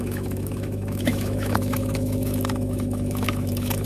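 Small engine running steadily, a low even hum with a constant pitch, with a few faint clicks near the crate.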